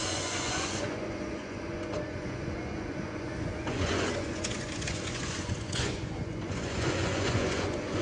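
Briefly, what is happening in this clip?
Komatsu forest harvester working: the diesel engine and hydraulics run steadily with a held whine.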